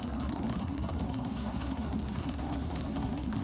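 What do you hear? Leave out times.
Chevrolet S-10 drag truck's engine idling steadily.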